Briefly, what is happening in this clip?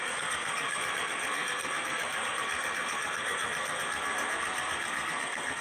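Milling machine cutting bevel gear teeth: a steady machine drone with a fast, even pulsing rhythm and steady high tones over it.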